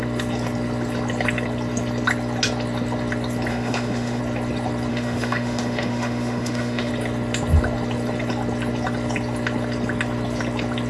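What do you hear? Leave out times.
Aquarium filter running with a faint water trickle and scattered small drips and ticks over a steady low hum.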